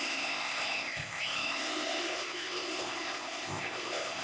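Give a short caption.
Electric hand mixer running, its twin beaters whisking two eggs in a plastic bowl until foamy.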